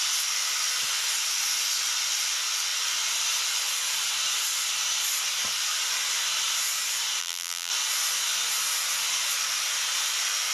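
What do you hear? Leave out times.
Electric angle grinder with an abrasive disc running steadily and grinding a hardwood slab: a loud, unbroken whir with the hiss of the disc on the wood.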